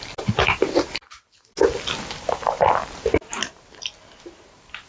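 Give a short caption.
Close-miked chewing of a tart slice, with crisp pastry crust crunching in quick, even strokes.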